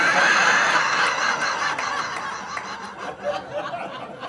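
A congregation laughing together, starting all at once and slowly dying down, with the priest laughing along.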